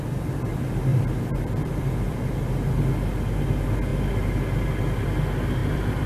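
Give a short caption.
Car engine and tyre noise heard from inside the cabin while driving, a steady low rumble.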